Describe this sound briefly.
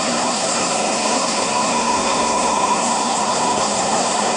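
Alfa Laval disc stack centrifuge running steadily at speed while clarifying contaminated diesel fuel: an even, unchanging hum with a whine above it.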